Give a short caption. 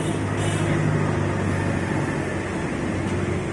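Steady low mechanical hum.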